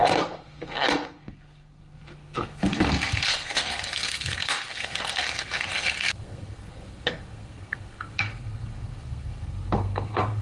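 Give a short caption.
Plastic food-storage containers being handled and a clip-lock lid pressed on: a series of separate knocks and clicks.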